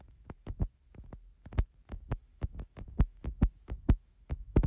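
Stylus tapping and knocking on a tablet while handwriting. Irregular dull taps, several a second.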